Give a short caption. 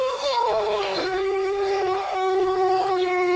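Wolves howling.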